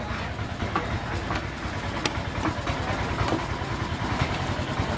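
An engine idling steadily with a fast low pulse, with a few sharp knocks at irregular intervals over it.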